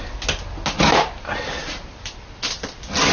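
Cardboard shipping box being handled and pulled open: a few sharp crackles and scrapes, the loudest about a second in, and a longer rasping scrape near the end.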